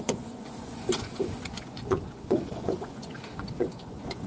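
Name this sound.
fishing gear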